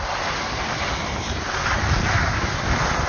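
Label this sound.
skiing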